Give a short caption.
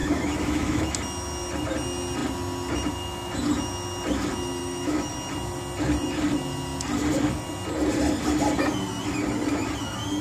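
Lulzbot TAZ 3 3D printer running a print, its stepper motors whining in quickly shifting, wavering pitches as the print head and bed move.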